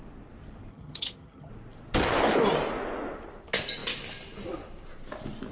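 A sudden loud crash about two seconds in, ringing out for about a second, then a quick run of sharp metallic clinks a second and a half later.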